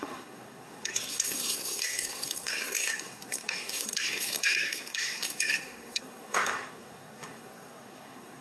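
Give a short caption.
Knocks and clinks as ingredients and a spoon go into a steel mixing bowl.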